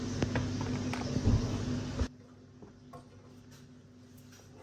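Handling noise from a breaded chicken patty and its plastic packet: a rustling hiss with small clicks. It drops off abruptly a little over two seconds in, leaving a much quieter stretch with a faint knock as the patty goes into an air fryer basket.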